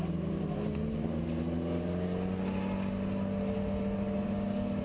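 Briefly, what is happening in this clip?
Race car engine running hard at racing speed, heard onboard.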